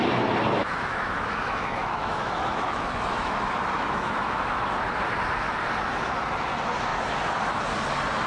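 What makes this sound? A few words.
aircraft engine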